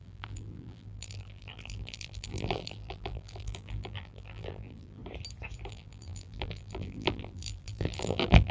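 Cat chewing crispy fried chicken: faint, irregular crunches and crackly clicks, mixed with small metallic jingling clinks from its collar. A duller knock comes near the end.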